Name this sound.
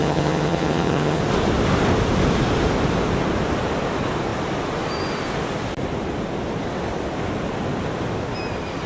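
ocean waves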